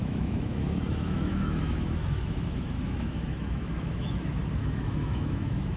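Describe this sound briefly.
Steady low rumble of road traffic, with a couple of faint clicks late on.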